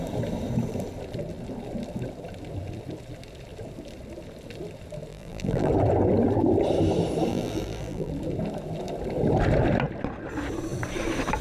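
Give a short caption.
Muffled underwater noise picked up by a camera held below the surface.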